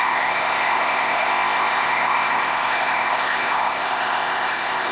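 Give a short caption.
Electric heat gun blowing steadily, a continuous rushing hiss with a thin steady whine, as it heats vinyl wrap on a car wheel to soften it.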